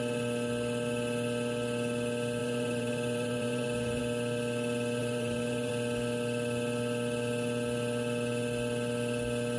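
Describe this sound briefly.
Electric potter's wheel motor humming steadily while the wheel spins at an even speed, a constant drone of several tones that never changes in pitch or level.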